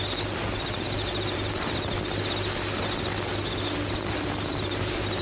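Steady hiss with a pulsing low hum from an old, worn film soundtrack.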